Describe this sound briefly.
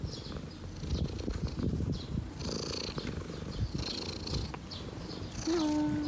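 A cat purring close by in a steady low rumble.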